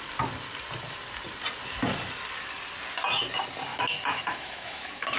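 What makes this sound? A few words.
frying pan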